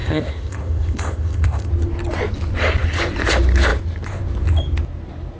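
Close-up mouth sounds of a person chewing a mouthful of food, with many sharp wet clicks that are thickest in the middle and thin out near the end.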